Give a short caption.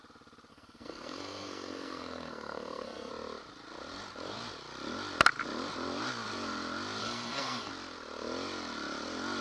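Dirt bike engine revving up and down under load on a rough trail.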